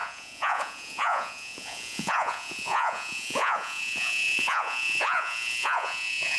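A Boston Terrier barking over and over, about two barks a second, up at a toy RC helicopter. The helicopter's motor keeps up a steady high whine underneath that grows louder near the end.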